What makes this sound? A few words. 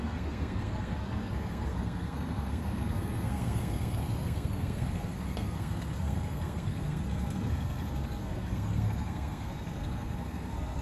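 bus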